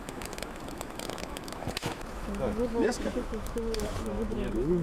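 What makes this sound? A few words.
campfire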